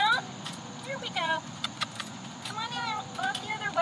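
A cat meowing several times, short drawn-out meows that rise and fall in pitch, over a low steady rumble.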